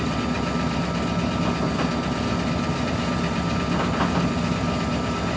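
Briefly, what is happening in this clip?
Diesel locomotive engine running steadily, heard from inside the cab.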